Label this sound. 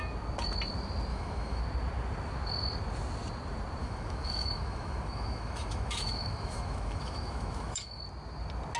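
insect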